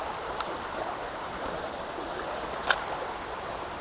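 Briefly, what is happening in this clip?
Small stream running steadily, with a few faint sharp clicks.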